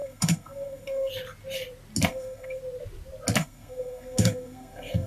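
Computer mouse clicking, about five short sharp clicks at irregular intervals, over a faint steady hum.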